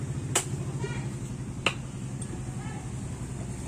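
Machete chopping into a young coconut on a wooden stump: two sharp chops about a second and a half apart as the coconut is split in half, over a steady low background rumble.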